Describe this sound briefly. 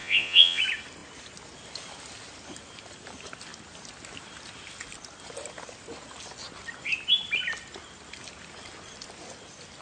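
A bird calling outdoors.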